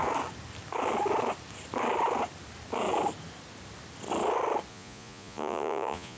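Chihuahua-pug mix puppy growling in play, a string of short rough growls about one a second.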